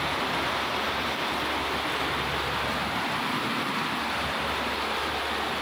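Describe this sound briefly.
A steady, even rushing noise, like running water, that holds the same level throughout.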